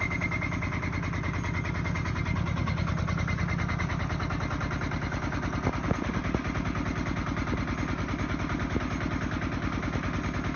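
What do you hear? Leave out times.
Single-cylinder walking-tractor diesel engine running at a steady fast chug, belt-driving a small household rice mill as it mills paddy.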